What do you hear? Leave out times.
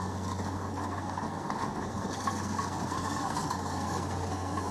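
Kubota DC-70 Plus combine harvester's diesel engine and threshing machinery running steadily at work.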